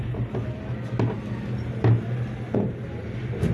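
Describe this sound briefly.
Handling noise: several light knocks and clicks as wires, a plastic lamp holder and a small motor are handled and connected on a wooden tabletop, over a steady low hum.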